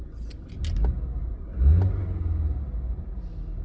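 BMW 320i four-cylinder engine idling through an aftermarket valved exhaust with the valve switched shut, giving a quieter, stock-like note. A couple of sharp clicks from the remote fob come in the first second, and the engine note swells briefly about two seconds in.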